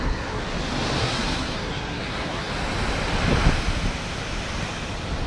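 Rough sea surf breaking and surging against a concrete sea wall, with wind gusting on the microphone.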